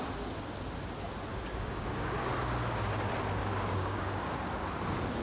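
City street traffic noise, with a motor vehicle passing close by; its engine hum and road noise swell about halfway through and then ease off.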